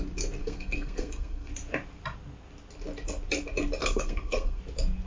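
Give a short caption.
A small precision screwdriver driving screws to fasten a Raspberry Pi board to a plastic sled.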